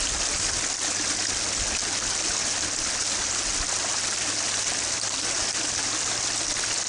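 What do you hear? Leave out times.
A stream running steadily, with a few faint knocks of a small shovel digging into soil.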